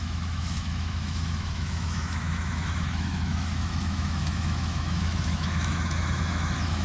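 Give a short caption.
New Holland 8070 combine harvester running while it cuts wheat: a steady low engine hum with the whirr of the threshing machinery above it. It grows steadily louder throughout.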